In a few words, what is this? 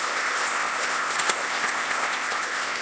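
audience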